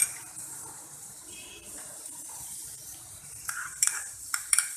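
Chopped onion sizzling in melted butter in a frying pan, a steady hiss. Near the end a spoon scrapes and knocks against the pan several times.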